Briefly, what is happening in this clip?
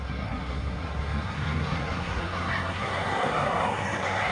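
Imex HG-P408 1/10-scale RC Humvee truck driving fast across asphalt.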